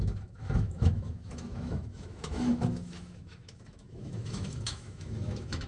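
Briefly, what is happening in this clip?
Sheet-metal blower housing being slid and worked into a metal furnace cabinet: irregular scraping and knocking of metal on metal.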